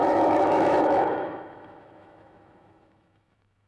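A film soundtrack sting: one loud metallic crash with ringing tones, struck about a quarter-second in, that fades away over about three seconds.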